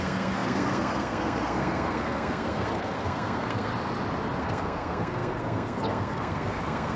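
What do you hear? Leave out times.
City street traffic: vehicles passing along the avenue with a low engine hum.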